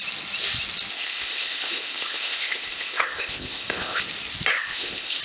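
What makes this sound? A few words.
frying food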